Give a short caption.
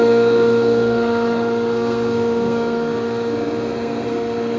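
Air Systems TA-3 Twin Air breathing air compressor's 120-volt electric motor and pump running with a steady, even-pitched hum.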